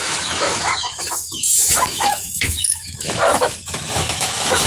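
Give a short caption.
A flock of hens and roosters clucking irregularly as they crowd to feed on scattered grain, with bursts of wing flapping among them.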